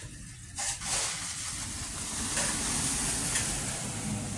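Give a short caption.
A shovel scraping ice and snow off a sidewalk in about half a dozen quick strokes.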